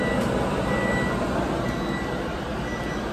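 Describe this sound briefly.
Microwave oven running with a steady hum.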